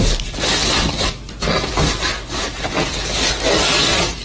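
Packaging rustling and crinkling as it is handled, with a few light knocks and a longer rustle near the end.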